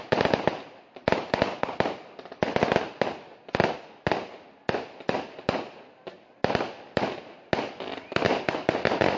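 Aerial fireworks firing in a rapid string: sharp bangs about twice a second, some in quick clusters, each trailing off before the next.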